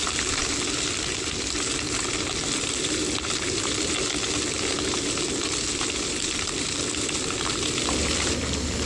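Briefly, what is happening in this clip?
Pork pieces frying in oil in a pan on a portable butane gas stove: a steady sizzle with fine crackles as the fat renders out.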